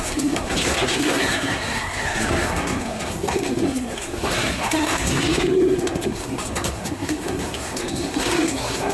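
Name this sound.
pigeon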